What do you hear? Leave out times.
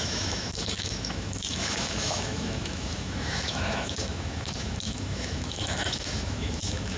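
A person chewing chocolate with the mouth open: faint, irregular wet clicks of the mouth and tongue, a few of them sharper.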